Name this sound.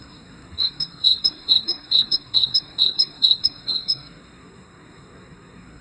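chirping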